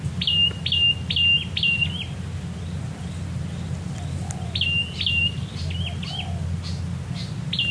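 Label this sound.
bird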